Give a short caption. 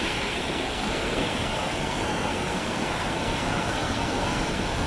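Ocean surf breaking and washing up a sandy beach.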